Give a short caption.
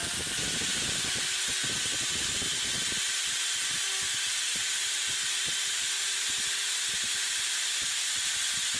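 Milwaukee M12 Fuel 0960-20 cordless vacuum's brushless motor and fan running with the housing open. It spins up quickly and runs at a steady whine over a rush of air.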